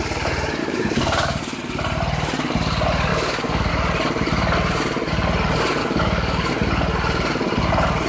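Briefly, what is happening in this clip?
Cold start of a Craftsman GT6000's single-cylinder diesel engine.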